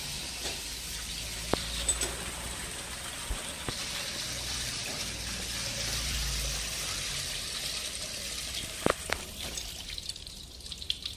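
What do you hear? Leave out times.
Water gushing steadily out of a chiller pump's opened strainer housing and splashing onto a concrete floor as the strainer is drained for cleaning.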